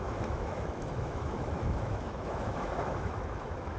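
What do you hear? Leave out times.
Sea waves breaking against low rocks and washing over a rocky shore: a steady wash that swells now and then as a bigger wave breaks.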